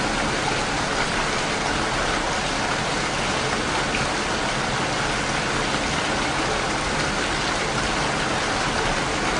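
Steady rain: a fairly quiet, even hiss of falling rain that fades in at the start and holds unchanged.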